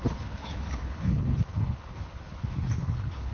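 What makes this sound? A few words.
wind noise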